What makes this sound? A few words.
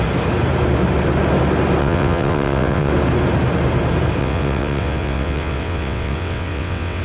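car engine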